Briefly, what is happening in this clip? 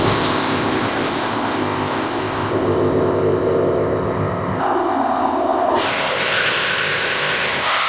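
Drag-racing cars, a 1963 Chevy II and a 1972 Dodge Challenger, running down the strip at full throttle. The engine note climbs and jumps in pitch several times through the run.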